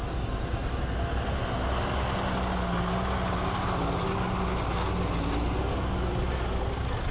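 Heavy diesel dump truck and motorcycle engines running in slow, close traffic, a steady engine hum whose pitch wavers slightly.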